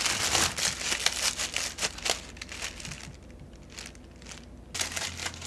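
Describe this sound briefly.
Dry papery onion skins crackling and tearing as they are peeled off by hand.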